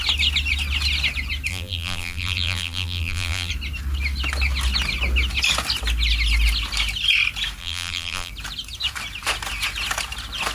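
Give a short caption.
A flock of 23-day-old chicks peeping continuously in a dense, high-pitched chorus while they feed, with scattered sharp clicks.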